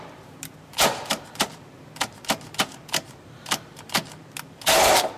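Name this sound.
power tool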